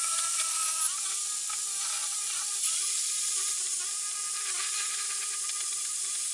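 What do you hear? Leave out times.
Electric drill running with a wire brush attachment, scouring rust off the steel parts of an old bench vice down to bare metal: a steady hiss of wire on metal over the drill motor's whine, which wavers a little in pitch.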